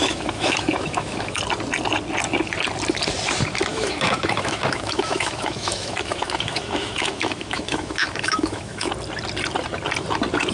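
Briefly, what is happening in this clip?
Close-miked eating: several people chewing and slurping spicy stir-fried webfoot octopus, with spoons clicking against metal bowls.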